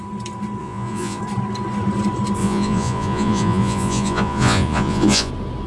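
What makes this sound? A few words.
wooden strips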